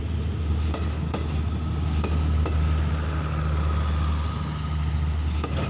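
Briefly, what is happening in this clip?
Passenger coaches of an express train rolling past at close range, their wheels clicking and clattering over the rail joints, over a steady low hum.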